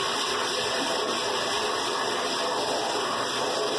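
Kitchen faucet running a steady stream of water into a metal pot of brown rice, rinsing the rice.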